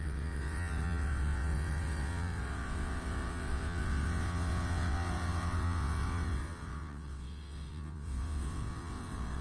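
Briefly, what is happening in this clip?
Engine of a laden tracked rice-bag carrier running as it crawls past, with a wavering whine over the engine note.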